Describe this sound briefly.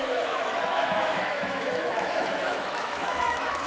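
Many people talking at once, a steady murmur of overlapping voices in a large hall, with no single speaker standing out.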